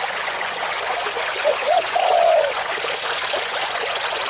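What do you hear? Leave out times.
Mountain stream water rushing and trickling over rocks.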